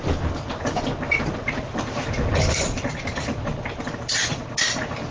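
Small eating and tableware noises, with chewing and light clicks of chopsticks against dishes. Two sharper clicks come near the end.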